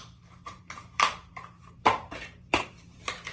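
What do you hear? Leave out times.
Irregular clicks and crinkles of a clear plastic false-eyelash case being opened and handled.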